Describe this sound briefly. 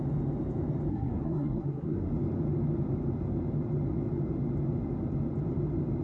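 Steady cabin noise of a Boeing 737-800 flying at altitude, heard inside the cabin: an even, unchanging rumble of airflow and its CFM56-7B engines.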